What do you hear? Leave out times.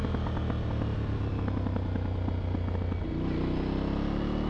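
Aprilia Tuareg 660's parallel-twin engine under way, rising in pitch in four long pulls and dropping back between them as the bike accelerates and the rider shifts or eases off.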